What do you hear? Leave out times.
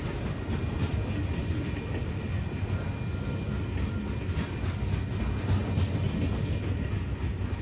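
Freight train cars rolling past close by.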